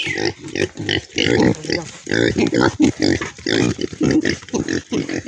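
Pigs grunting eagerly in a rapid, irregular run of short grunts as feed is carried to them.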